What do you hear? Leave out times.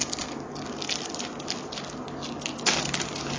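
Thin clear plastic wrapper on a reflective slap band crinkling and crackling as hands handle and straighten the band, with scattered sharp clicks.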